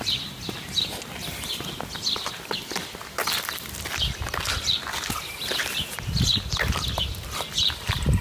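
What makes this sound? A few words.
footsteps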